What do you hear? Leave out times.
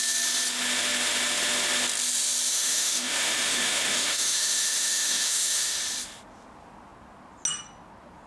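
Belt grinder running with a forged iron piece pressed against the belt, throwing sparks.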